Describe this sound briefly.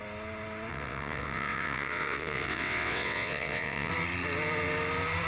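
Kawasaki dirt bike engine revving up and down through the gears at speed, with heavy wind noise on the helmet-mounted microphone.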